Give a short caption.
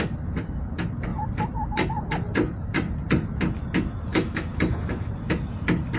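Backyard chickens.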